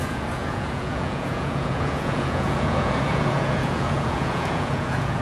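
Street traffic: a motor vehicle's engine running close by, its low hum swelling about halfway through, over steady outdoor background noise.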